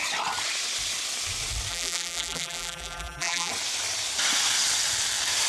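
Mushrooms and meat sizzling in a large wok while a metal spatula stirs and scrapes the pan, with a few brief scrapes. The sizzling grows louder about four seconds in.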